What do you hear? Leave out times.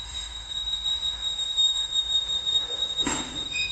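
Cap heat press machine noise: a steady high whine over a hiss.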